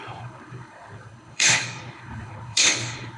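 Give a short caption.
A metal spoon clinking against a ceramic dinner plate while scooping rice and curry. There are six short, sharp clinks at uneven intervals.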